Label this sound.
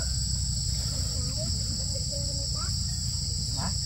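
rooster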